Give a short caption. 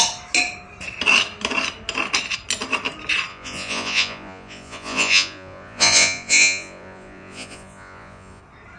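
A metal spoon scraping and clinking against a steel pot while spices are stirred and roasted in ghee. It comes in three bursts of scrapes and clicks.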